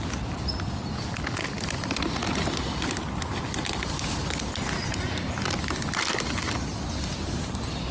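Close rustling with clusters of sharp crackles, a few at a time in three bursts, the loudest a brief longer rustle about two thirds of the way in.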